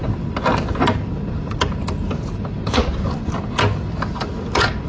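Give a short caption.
Keys and a door lock being worked: a string of irregular clicks and clacks.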